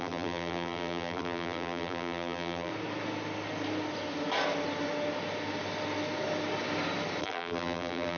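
Tracked demolition excavators running with a steady diesel hum, and two sharp impacts of concrete being struck and broken, the second, about seven and a half seconds in, the louder.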